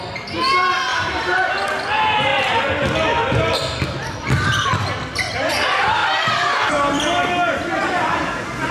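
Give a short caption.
Live basketball game sound on a hardwood gym court: the ball bouncing as it is dribbled, sneakers squeaking in short high glides, and voices of players and onlookers.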